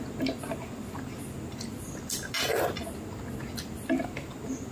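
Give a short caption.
Close-up sounds of a person eating by hand: chewing and mouth clicks, with soft wet squishes as fingers work rice, dal and omelette on the plate.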